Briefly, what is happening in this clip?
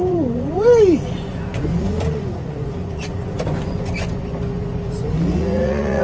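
A heavy machine's engine running steadily while its hydraulics lift and carry a stripped car.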